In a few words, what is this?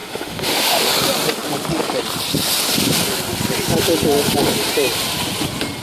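plastic bag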